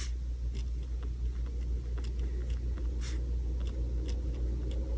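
Pen writing on a paper planner page: irregular short scratches and strokes, over a steady low hum.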